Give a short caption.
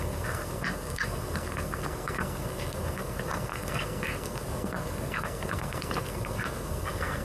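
Cat eating dry kibble from a bowl: a rapid, irregular run of small crunches as it chews.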